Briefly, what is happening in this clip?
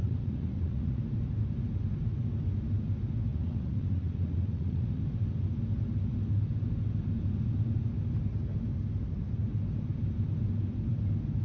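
Airliner cabin noise during descent: the steady low rumble of jet engines and airflow, heard from inside the cabin at a window seat over the wing.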